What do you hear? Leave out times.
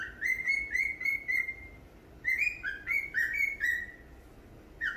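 Male cockatiel singing: about a dozen short whistled phrases of quick rising and falling notes, separated by brief pauses.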